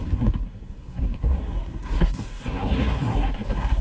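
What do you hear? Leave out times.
Wind buffeting a GoPro Max 360 camera's microphone at skiing speed, with the hiss and scrape of skis turning through snow.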